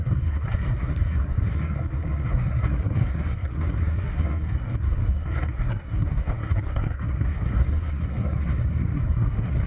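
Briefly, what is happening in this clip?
Peugeot 206 XS rally car engine running under load, heard from inside the cabin, with steady tyre and gravel road noise and scattered small knocks.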